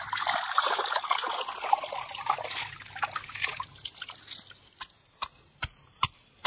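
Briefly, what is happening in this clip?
Stream water splashing and trickling as skewered fish are swished and rinsed by hand in a shallow stream.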